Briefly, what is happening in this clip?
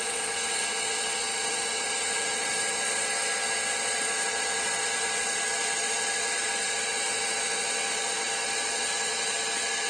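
Boeing 737 vertical gyroscope (model 314) with its rotor spinning after power-up: a steady hum and whine made of many tones, as the rotor comes to a stable running speed.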